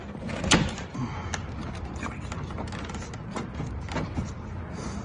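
Light plastic clicks and knocks as a Ford oval grille emblem is pushed and worked into its slot in the grille, with one sharper click about three-quarters of a second in.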